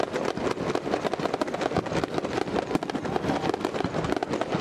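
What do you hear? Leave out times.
Fireworks display.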